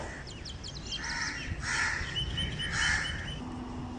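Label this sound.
crow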